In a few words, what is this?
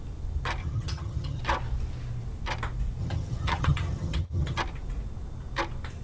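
clock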